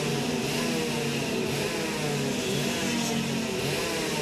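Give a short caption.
Several go-kart engines idling together at slightly different pitches.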